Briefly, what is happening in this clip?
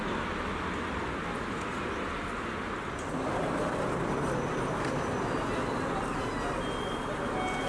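City street ambience: road traffic running steadily past, mixed with indistinct voices of passersby.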